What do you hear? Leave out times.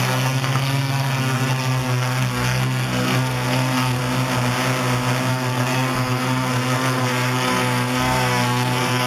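Octocopter's eight electric motors and propellers buzzing steadily in flight, heard up close from the craft's own camera. A strong low hum runs throughout, with higher tones that waver up and down as the motor speeds change.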